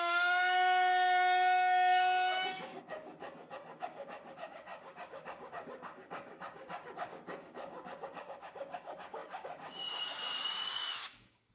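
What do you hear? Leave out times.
A cordless trim router runs at high speed, a steady high whine that wavers and dips as the bit cuts into the wooden handle.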